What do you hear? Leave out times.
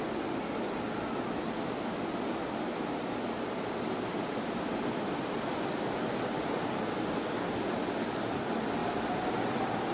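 Electric commuter train of the Chūō–Sōbu local line, with a steady rushing noise as it starts to pull out of the station.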